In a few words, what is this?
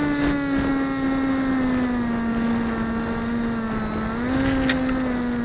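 model aircraft motor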